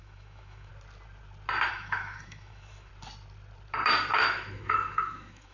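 Utensil clinking and clattering against a metal cooking pan as paneer cubes are added to bubbling masala gravy. A few clinks come about one and a half seconds in and a louder cluster about three and a half seconds in, over a steady low hum.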